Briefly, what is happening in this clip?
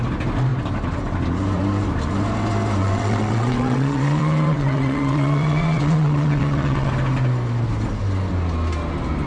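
Rally car's engine heard from inside the cockpit, revving hard and climbing through the gears with a drop in pitch at each upshift.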